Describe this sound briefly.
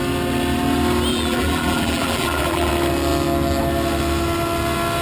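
Goblin 700 radio-controlled helicopter flying, its rotor and motor making a steady pitched whine.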